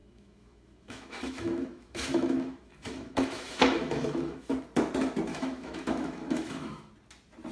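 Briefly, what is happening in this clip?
A puppy barking and yapping in quick runs of short, high barks, in three bouts after a quiet start.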